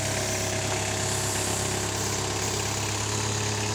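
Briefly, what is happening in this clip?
Moffett M5 NX truck-mounted forklift's engine running steadily.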